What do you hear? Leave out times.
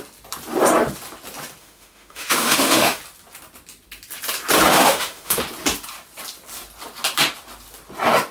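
Cardboard boxes wrapped in plastic shrink wrap being handled and pulled apart by hand: irregular crinkling and scraping rustles that come in short bursts, stopping and starting throughout.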